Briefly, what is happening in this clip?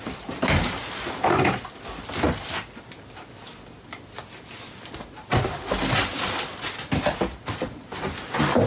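A cardboard box being opened and unpacked by hand: irregular clicks, knocks and rustles of cardboard flaps and packaging.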